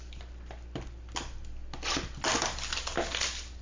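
Hands handling cardboard trading-card boxes: soft rustling and scraping, busier from about halfway through, with one sharp click a little after.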